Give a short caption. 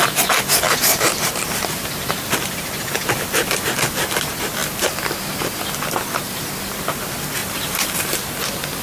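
Packing tape and cardboard being cut and picked at with a utility knife and scissors.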